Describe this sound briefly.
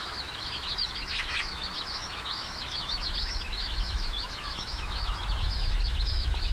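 Three corvid recordings in turn, separated by two brief silent cuts. First a dense, continuous high chattering in the Eurasian magpie recording.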